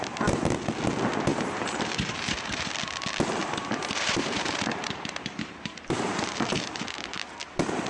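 Aerial fireworks display: many shell bursts going off in quick, irregular succession, sharp bangs over a continuous crackle of sparks.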